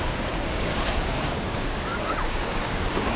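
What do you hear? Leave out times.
Ocean surf breaking on a sandy beach as a steady wash of noise, with wind rumbling on the microphone.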